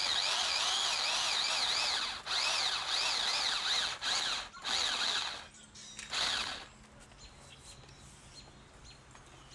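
Portland electric pole saw cutting into a tree limb, the chain running in bursts: one long run of about three seconds, then four shorter ones, its whine wavering up and down as it bites the wood. It stops about six and a half seconds in.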